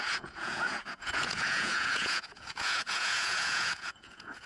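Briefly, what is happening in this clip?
Dogs whining.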